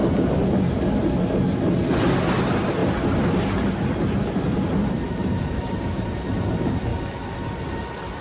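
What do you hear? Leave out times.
Thunderstorm.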